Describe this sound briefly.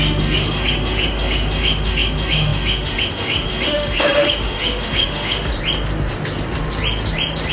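A bird calling.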